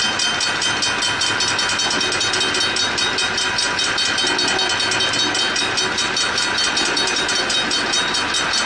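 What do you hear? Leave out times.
A DC class diesel-electric locomotive's engine running steadily with a rhythmic throb as the locomotive moves slowly.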